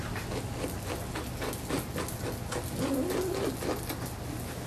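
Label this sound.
dog brush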